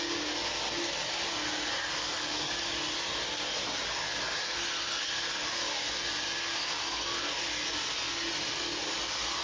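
Electric toothbrush buzzing while teeth are brushed, its tone wavering as it moves in the mouth, over a steady rushing noise. A brief click about three seconds in.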